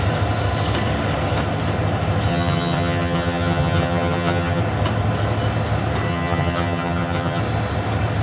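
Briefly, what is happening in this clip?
Diesel-hauled passenger train rolling slowly past: a steady low engine hum under the rumble of the coaches, with wheels clicking over rail joints and thin, steady high tones from the wheels. It gets gradually a little quieter as the locomotive moves away.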